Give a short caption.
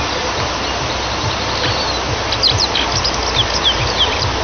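Songbirds chirping and singing faintly on and off over a steady low rumble.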